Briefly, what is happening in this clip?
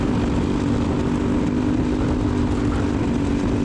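Briggs & Stratton LO206 single-cylinder four-stroke kart engine running at racing speed, heard on board.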